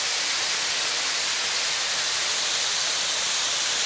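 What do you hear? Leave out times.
Waterfall rushing in a steady, even roar of falling water.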